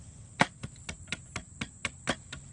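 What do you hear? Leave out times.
Cleaver blade chopping a stick to a point against a driftwood log.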